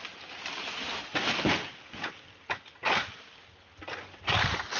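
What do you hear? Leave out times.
A long-handled pole sickle working at oil palm fronds: irregular swishing, hacking and rustling strokes as the fronds are cut and shaken.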